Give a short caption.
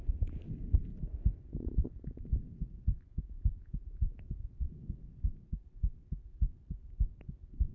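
Human heartbeat: a steady, even run of low thuds, recorded while the person rebreathes the same air from a plastic bag through a straw.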